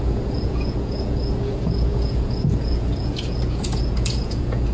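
Crickets chirping in a steady, even rhythm of short high chirps, with a few light clicks partway through.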